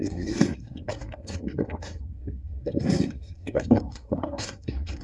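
Close-miked slurping and sipping of spicy pani puri water from a bowl, in several separate slurps with wet mouth clicks.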